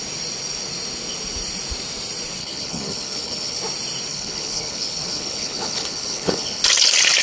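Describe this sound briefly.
Insects chirr steadily and faintly.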